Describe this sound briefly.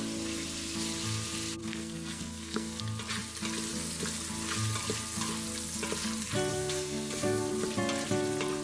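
Sliced sausage sizzling as it fries in hot oil in an Instant Pot's stainless steel inner pot on sauté, with a wooden spoon stirring and scraping against the pot.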